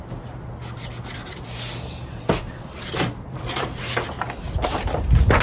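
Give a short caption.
Felt-tip marker scribbling on paper: a steady scratchy rubbing made of many quick short strokes.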